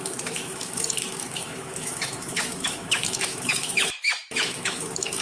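Running water splashing over a caged rose-ringed parakeet being bathed, with a scatter of short squeaky calls from the bird. The sound drops out briefly about three-quarters of the way in.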